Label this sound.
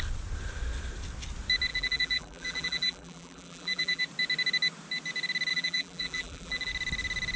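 pinpointer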